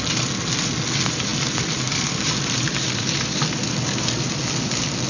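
Fried rice sizzling steadily in a hot pan as a wooden spatula stirs and turns it, with a few light spatula taps against the pan.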